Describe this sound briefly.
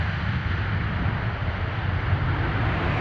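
Jet engines of a Boeing 737-800 rolling along the runway, a loud rumble.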